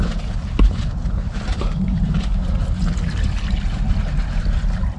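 Knife whittling a wooden stick: faint, irregular scraping and shaving, with one sharp knock about a second in.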